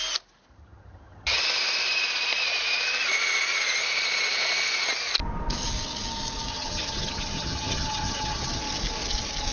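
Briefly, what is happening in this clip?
A cordless drill spins a brush against a Honda B-series aluminium engine block with a steady high whine, broken by edits.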